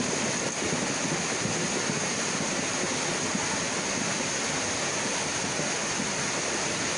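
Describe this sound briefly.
Rushing noise of a flash flood's muddy front, the head of a debris flow, surging down a dry boulder riverbed.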